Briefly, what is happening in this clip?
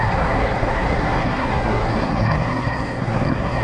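Refrigeration system of a VirTis Advantage XL-70 freeze dryer running steadily, cooling the condenser down to temperature.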